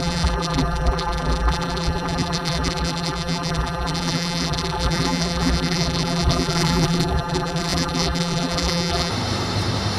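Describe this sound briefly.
Car driving at road speed, heard from inside the cabin: a steady low drone of engine and tyre noise.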